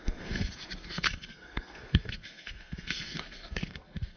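Footsteps through deep, dry fallen leaves: an irregular run of crackling, rustling steps with low thumps from the feet landing.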